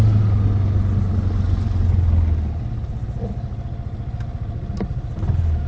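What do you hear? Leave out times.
Yamaha N-Max 125 scooter's single-cylinder four-stroke engine running as it rides at low speed.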